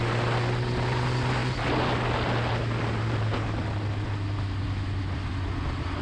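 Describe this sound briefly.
Suzuki GSX-R1000 sportbike's inline-four engine running steadily under way through an Akrapovic full exhaust, with wind noise on the microphone.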